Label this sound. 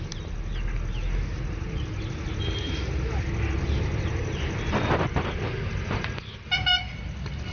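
vehicle horn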